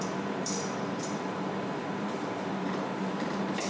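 A knife slicing a radish on a wooden cutting board: a few faint taps of the blade on the board over a steady room hiss and low hum, with a sharper click near the end.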